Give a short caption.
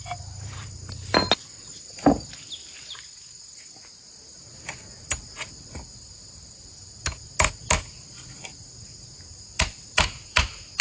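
Hammer nailing wooden sticks onto an upright wooden pole.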